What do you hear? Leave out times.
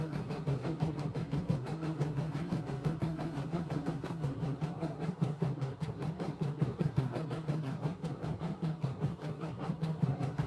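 CNY E960 computerised embroidery machine stitching a design, its needle running in a rapid, steady, even rhythm of strokes.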